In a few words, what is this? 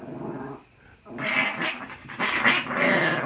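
dog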